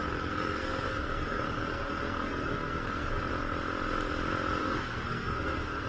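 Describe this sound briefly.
Enduro motorcycle engine running as the bike is ridden off-road, its pitch and level shifting several times with the throttle, with a few knocks and clatters over rough ground.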